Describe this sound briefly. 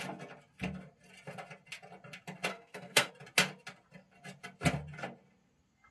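A rodent moving about inside a metal wire-mesh cage trap, rattling and clicking against the wire in quick irregular clatters.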